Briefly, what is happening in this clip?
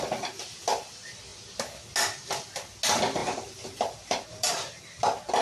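A spoon knocking and scraping in a kadai (wok) as boiled potatoes are mashed and stirred into fried masala.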